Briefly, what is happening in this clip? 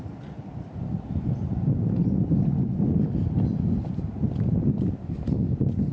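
Outdoor street sound on a walk over cobblestones.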